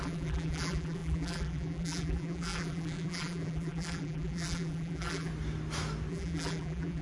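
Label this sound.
breathing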